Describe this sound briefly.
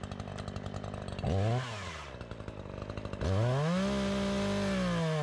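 Echo CS-3510 two-stroke gas chainsaw.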